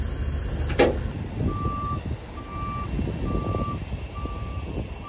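Backup alarm of a heavy tow truck beeping steadily, about one beep a second, starting about one and a half seconds in: the wrecker is reversing. A single sharp knock about half a second in is the loudest sound.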